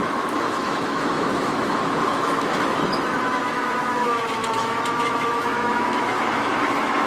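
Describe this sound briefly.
Diesel boom-truck engines running steadily.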